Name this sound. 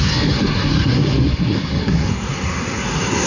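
jet airliner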